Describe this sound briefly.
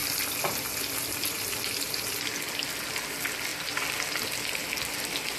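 Breaded basa fish fillets shallow-frying in coconut oil in a pan: a steady sizzle with many small crackles and pops.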